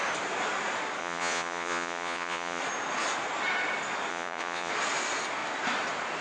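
Truck assembly-line factory noise: a steady machinery din with short hissing bursts every second or two and a few brief high squeals.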